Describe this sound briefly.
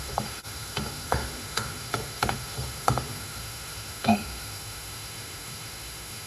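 Chopped onion and garlic frying in hot oil in a wok, sizzling steadily, with a spatula stirring and clicking against the pan.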